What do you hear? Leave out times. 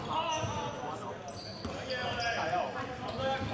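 Basketball being dribbled on a hardwood gym floor, with players' shouts and calls carrying through a large, echoing sports hall.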